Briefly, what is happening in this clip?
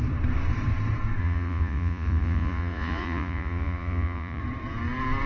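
Dirt bike engine running hard along a sandy trail, its pitch rising and falling again and again as the rider works the throttle and shifts, over a dense low rumble of wind on the helmet-mounted microphone.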